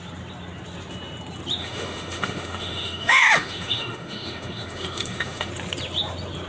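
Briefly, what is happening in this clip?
A flock of house crows cawing.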